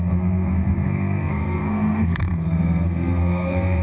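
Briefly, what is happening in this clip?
Toyota Vitz RS engine heard from inside the cabin on a hot lap, its note climbing under hard acceleration and dropping back each time the driver lifts and shifts for a corner, several times over. Short clicks and knocks come through here and there.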